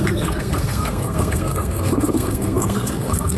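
Guinea pigs chewing and biting into fresh tomato slices: a steady run of small, quick, wet chewing clicks from several animals at once.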